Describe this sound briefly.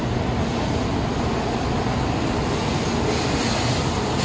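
Tokaido Shinkansen train running at the platform: a steady rumble and rush that slowly grows louder.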